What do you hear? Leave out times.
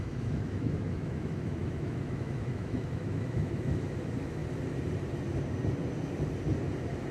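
Electric commuter train pulling out alongside the platform: a steady rumble of wheels on rail.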